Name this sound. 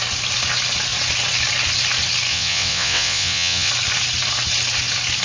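frying food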